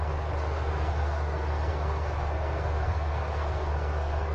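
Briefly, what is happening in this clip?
Scania-chassis Enviro 400 double-decker bus on the move, heard from the front of the upper deck: a steady diesel engine drone with road and tyre noise.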